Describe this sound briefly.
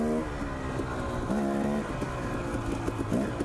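Dirt bike engine being ridden on single track.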